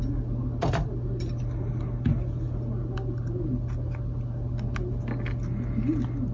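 Scattered sharp clicks and light taps of a thin metal pry tool against the edge of an iPhone 8 as it is worked under the screen, over a steady low hum.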